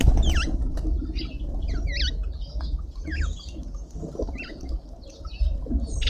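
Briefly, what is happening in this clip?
Many small birds at a garden seed feeder chirping and twittering in quick overlapping calls, with wing flaps from birds coming and going.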